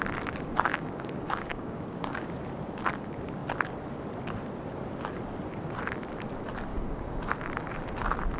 Latvia, Kolka, a walk on a beach
14 August 2012